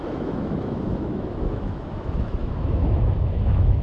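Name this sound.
surf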